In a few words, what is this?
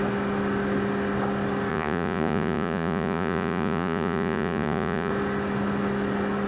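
appliance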